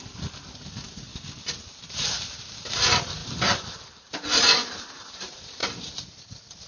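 Metal spatula scraping and pushing onions across the steel cooktop of a Blackstone griddle, in a few short rasping strokes from about one and a half to four and a half seconds in.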